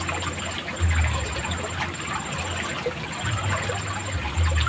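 Muddy ditch water running steadily, a noisy rushing hiss with small splashy ticks, and low rumbles that come and go every second or so.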